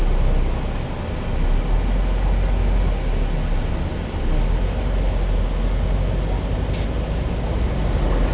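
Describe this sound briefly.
Taxi car driving through city traffic, heard from inside: a steady low engine and road rumble that dips briefly a few times.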